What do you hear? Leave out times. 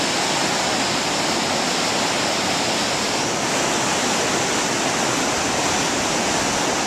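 River rapids rushing below a suspension bridge, a loud steady sound of white water.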